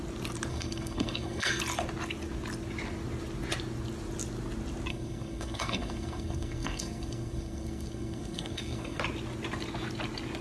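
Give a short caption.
Close-up eating sounds of a person chewing sauce-covered shrimp from a seafood boil: wet chewing, with scattered sharp smacks and clicks.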